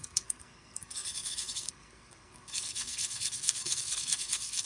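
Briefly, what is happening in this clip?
A stiff brush scrubbing a rusty steel knife blade wet under running tap water, in fast back-and-forth strokes that make a dense, high, scratchy rasp. The scrubbing comes in long spells.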